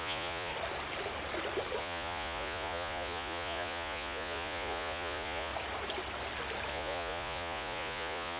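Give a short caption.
Crickets chirping in a steady, continuous high-pitched chorus over the even rush of river water.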